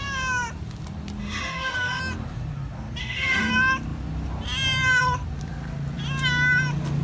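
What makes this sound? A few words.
cat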